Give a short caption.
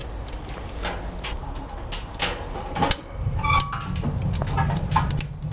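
Pine wood fire burning hot in a wood stove, crackling with many sharp pops and snaps over a steady rushing draft.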